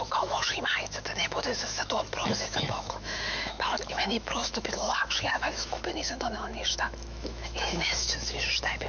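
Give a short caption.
Whispered conversation between two women, low voices going on throughout.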